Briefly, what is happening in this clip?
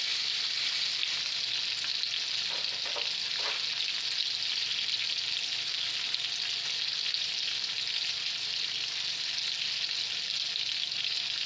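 Breaded chicken strips frying in hot oil in a skillet: a steady sizzle throughout.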